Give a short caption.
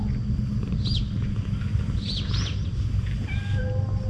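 A cat purring, a steady low rumble, as it lies being brushed. A few short high chirps sound over it.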